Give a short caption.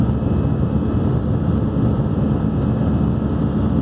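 Airbus A319 jet engines at take-off thrust, heard from inside the cabin over the wing: a loud, steady rumble through the take-off and initial climb.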